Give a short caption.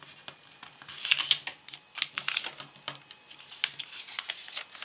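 A sheet of paper being folded by hand into a paper airplane: irregular rustling and crinkling as the folds are pressed and creased flat, with scattered sharp clicks and taps.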